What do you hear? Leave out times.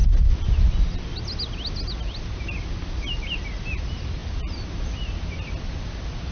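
Birds chirping in short, scattered high calls over a steady low rumble on the microphone.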